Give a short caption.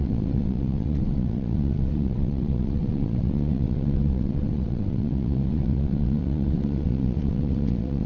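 Jet airliner cabin noise at a window seat: a steady low rumble of engines and rushing air, with a thin steady hum through it, as the plane descends toward landing.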